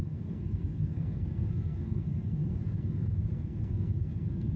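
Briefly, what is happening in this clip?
Steady low rumble inside the cabin of a Boeing 777-300ER on final approach: its GE90 engines and the airflow over the airframe, heard at an even level throughout.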